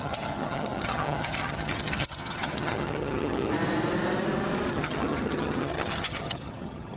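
Hockey sticks clattering on asphalt as they are dropped into a pile and shuffled by hand: a run of sharp clacks and knocks over steady background noise.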